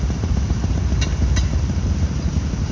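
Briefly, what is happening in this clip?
Railroad cars rolling past on the track: a steady low rumble, with occasional pairs of clicks as wheels cross rail joints.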